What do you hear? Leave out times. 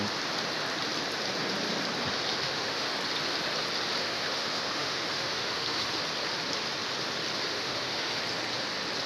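Heavy downpour.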